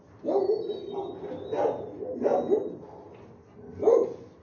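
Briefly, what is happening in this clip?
Dogs barking in a shelter kennel block, in bursts.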